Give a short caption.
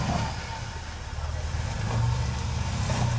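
Toyota Tacoma pickup's engine running at low speed as the truck crawls over rocks, with tyres grinding on stone.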